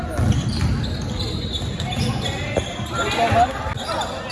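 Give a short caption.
Basketball bouncing on a hardwood gym floor during a game, with players and spectators calling out now and then, in a large gym.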